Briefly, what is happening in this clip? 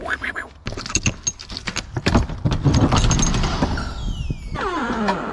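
Rear door of a box trailer being unlatched and swung open: clanks and knocks of its metal locking bars and handle.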